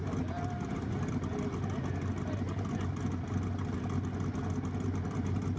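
Classic car engine idling with a steady low rumble.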